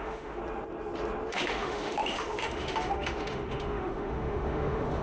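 Water trickling and dripping at a kitchen sink, with a few sharp clinks of dishes about one and a half seconds in.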